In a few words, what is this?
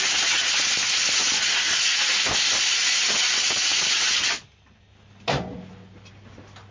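air blow gun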